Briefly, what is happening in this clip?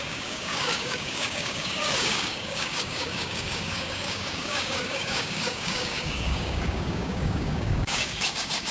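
Hand-held electric angle grinders with carving and sanding discs running against wood: a steady motor whine with a grinding rasp.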